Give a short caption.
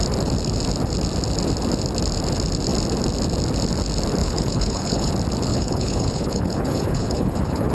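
Steady rush of wind and road noise from a moving bicycle, picked up by a camera mounted on the bike, with wind buffeting the microphone.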